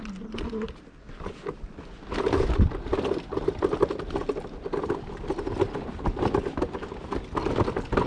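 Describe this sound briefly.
Kick scooter rolling over a rough, stony track.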